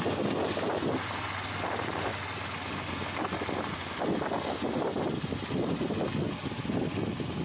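Motorcycle riding along, its engine a steady low hum under uneven rushing of wind on the microphone.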